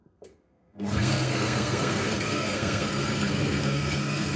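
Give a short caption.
A few light clicks.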